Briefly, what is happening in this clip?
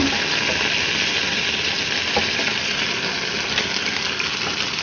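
Parboiled chicken pieces sizzling as they fry in olive oil in a frying pan, the browning stage of adobo before the braising liquid is poured back in. A steady hiss, with a few sharp knocks as a wooden spatula turns the pieces against the pan.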